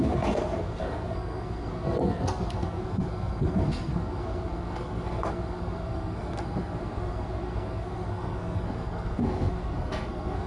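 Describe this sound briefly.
Scattered bumps and knocks from kittens playing on a cat tree and a cardboard toy castle.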